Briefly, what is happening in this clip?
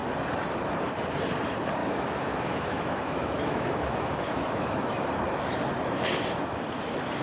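Common kingfisher calling.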